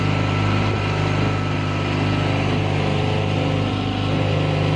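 Outboard motor of a small open boat running at a steady cruising speed, a constant, unchanging engine hum.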